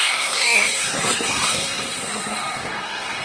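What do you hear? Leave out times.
Tamiya TNX 5.2 nitro RC monster truck's small glow engine running high-pitched, revving up and down again and again as the throttle is worked.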